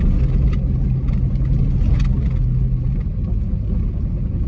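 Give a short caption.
Dodge Grand Caravan driving on a gravel road, heard from inside the cabin: a steady low rumble of engine and tyres on gravel.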